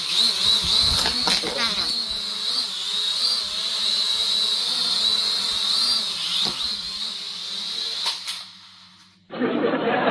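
Small toy quadcopter drone's propellers whirring, the high whine wavering up and down as the throttle changes, with a few clicks, then dying away about nine seconds in. After that comes a harsh, even rushing noise.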